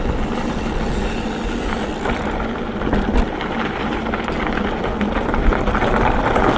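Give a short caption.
Mountain bike ridden over a rough trail: tyres rumbling and the bike rattling, with wind on the microphone.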